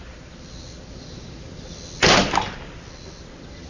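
A single .22 LR rifle shot from a Kidd Supergrade Ruger 10/22-pattern semi-automatic, about two seconds in, with a short echoing tail. It is one shot in a string of group shooting.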